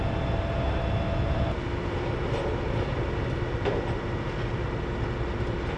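Steady low rumble of idling vehicle engines at the scene, with a constant hum over it and a small sharp click about three and a half seconds in.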